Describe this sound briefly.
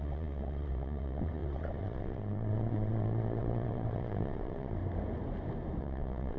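In-cabin road noise of a 2020 Toyota Corolla driving on a wet road.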